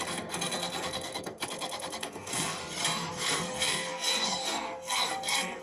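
Hydraulic breaker on a Bobcat S550 skid steer hammering rapidly against rock in a trench bottom, over the machine's steady running engine, chipping through rock to deepen the trench.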